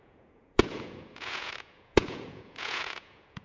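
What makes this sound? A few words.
firework cake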